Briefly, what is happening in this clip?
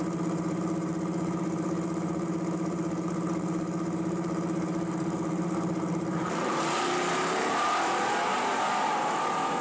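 A 1979 Pontiac Sunbird drag car's engine idles steadily at the starting line, its note shifting slightly a few times.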